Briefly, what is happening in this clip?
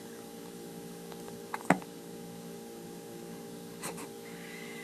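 Newborn baby hiccupping with a pacifier in his mouth.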